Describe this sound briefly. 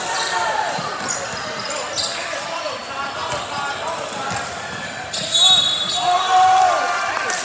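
Basketball being dribbled on a hardwood gym floor, with brief high squeaks of sneakers a few times and voices calling out across the court, all echoing in a large gym.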